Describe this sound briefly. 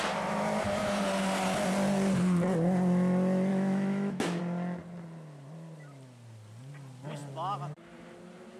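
Rally cars' engines at full throttle on a tarmac special stage, one car after another. The engine note climbs and holds high through two long loud stretches, dipping in pitch between them as the cars lift off and brake into the bend.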